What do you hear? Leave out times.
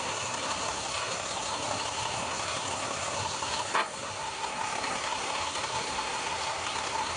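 School bus engine running steadily, with a constant hum.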